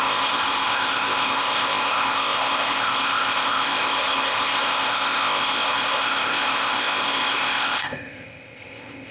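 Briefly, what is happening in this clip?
Electric water pump motor running with a steady hum and whine.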